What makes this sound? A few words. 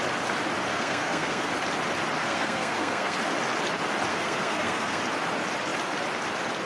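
rain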